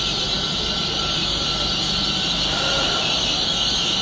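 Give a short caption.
Hitachi Class 802 bi-mode train passing close by on its underfloor diesel engines, not on the overhead wires.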